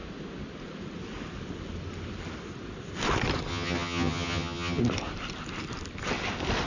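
Wind rumbling on the microphone. From about halfway, sudden loud rustling and clattering of hands and sleeve handling a baitcasting reel right by the microphone.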